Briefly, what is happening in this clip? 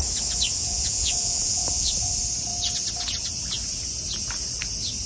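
A dense, steady high-pitched chorus of summer insects.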